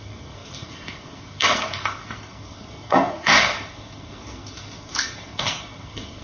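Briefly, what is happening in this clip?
Raw eggs being cracked one after another on the rim of a small bowl.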